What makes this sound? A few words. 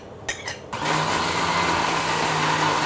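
blender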